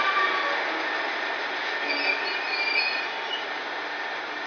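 Train pulling slowly into a station platform, with wheels and brakes squealing. The high squeal fades out in the first second and returns about two to three seconds in, over a steady rumble and hiss of rolling stock.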